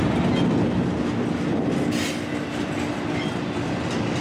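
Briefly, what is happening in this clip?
Double-stack intermodal container cars rolling past, steel wheels running over the rails in a continuous, uneven rumble.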